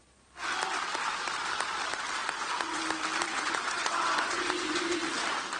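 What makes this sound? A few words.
crowd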